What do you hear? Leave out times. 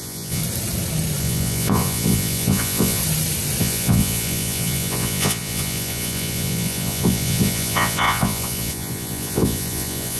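Vegetables sizzling in melted butter in a frying pan as they are stirred, with a utensil knocking against the pan now and then.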